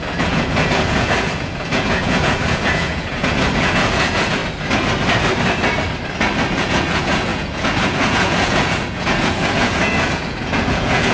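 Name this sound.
freight train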